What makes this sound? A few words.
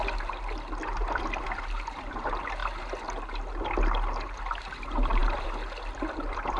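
water splashing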